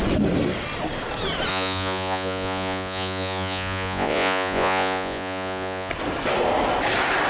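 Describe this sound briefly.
Killer whales.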